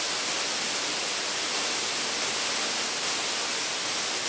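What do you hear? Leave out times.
Waterfall cascading into a rocky pool: a steady, even rush of falling water.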